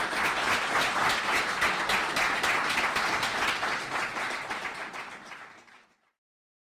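Audience applauding at the end of a talk, a dense patter of many hands clapping that fades out about five and a half seconds in.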